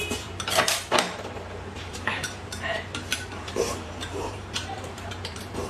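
Metal spoons and chopsticks clinking against glass cups and ceramic bowls during a meal: a run of sharp, uneven taps, the loudest about a second in.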